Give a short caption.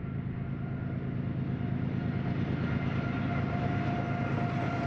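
BNSF freight train with diesel locomotives approaching and passing.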